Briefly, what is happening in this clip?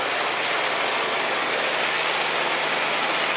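Silage blower running steadily while a forage wagon unloads chopped corn into its hopper: a steady machine hum under a continuous hiss of falling silage.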